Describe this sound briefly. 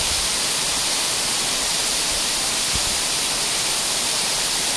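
Waterfall: falling water making a steady, even hiss that does not change.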